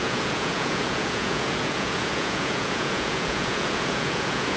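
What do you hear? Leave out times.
Steady rush of a valley stream running high after heavy overnight rain, like a waterfall.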